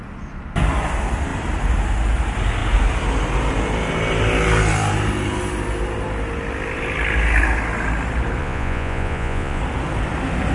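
Road traffic noise: a steady low rumble of engines and tyres that cuts in sharply about a second in, swelling as vehicles pass close by, about four seconds in and again nearer eight seconds.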